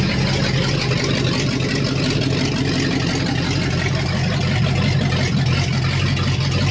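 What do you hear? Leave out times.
1957 Plymouth Belvedere's engine idling steadily, very noisy with no exhaust system fitted.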